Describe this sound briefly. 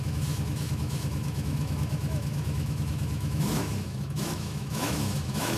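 A drag car's engine idling loudly with a lumpy, steady low note.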